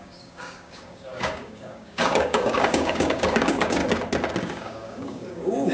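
Ping pong balls clattering down through a cardboard and clear-plastic ball sorter: a burst of rapid rattling clicks about one and a half seconds in, lasting about two seconds, then tailing off as the balls settle in the bottom compartments.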